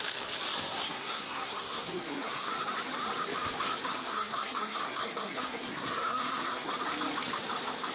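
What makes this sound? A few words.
chicken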